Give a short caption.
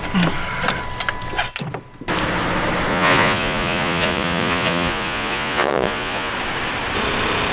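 Hand tools working on a car engine's fuel-injector area: a run of sharp clicks, knocks and rattles as the injectors are taken out.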